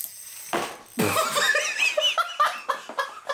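A man laughing hard in rapid bursts, starting about half a second in.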